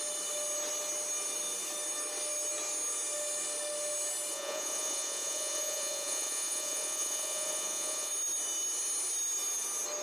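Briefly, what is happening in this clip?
A four-spindle PCB CNC drilling and routing machine is running.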